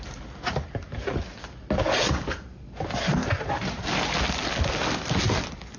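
Cardboard box flaps being pulled open and packing tape torn loose, in irregular rustles and tears. Near the end a plastic bag crinkles as the bagged contents are lifted out.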